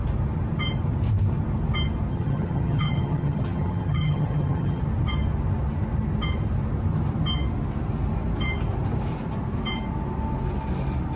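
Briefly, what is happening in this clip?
Modernized Otis elevator car travelling between floors.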